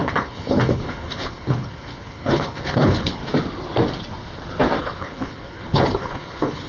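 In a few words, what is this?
footsteps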